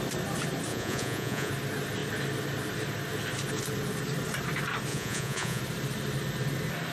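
Diesel train's engine idling, a steady hum heard from inside the train, with a few sharp clicks and knocks.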